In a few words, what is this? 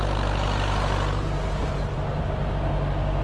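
diesel engine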